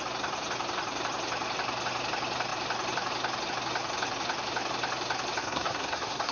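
A roller brake tester running with a Routemaster bus's front wheel on its rollers during the front-axle brake test: a steady mechanical drone with a light, regular ticking about three times a second.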